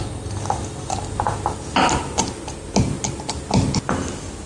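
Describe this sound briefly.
Cashew nuts and almonds being picked up and set down, making a string of light clicks and knocks against a ceramic plate and a wooden jar.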